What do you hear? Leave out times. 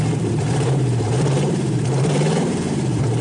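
V8 engine running through open headers on a bare hot-rod chassis: it idles steadily.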